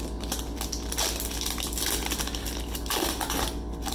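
Foil trading-card pack wrapper crinkling and crackling as it is torn open and handled. The loudest rustle comes about three seconds in.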